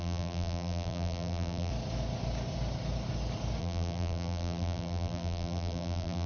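Engine of a wooden motorboat running steadily under way: an even low throb with a steady hiss over it.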